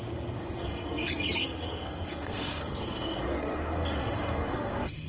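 Budgerigars chirping, short high chirps scattered over a few seconds, over a steady low rumble.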